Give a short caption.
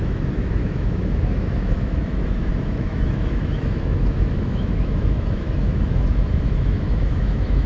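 Wind rumbling steadily on the microphone.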